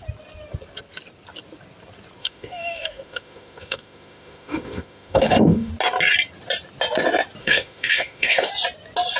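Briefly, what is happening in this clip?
Metal fork clinking and scraping on a glass plate while eating spaghetti.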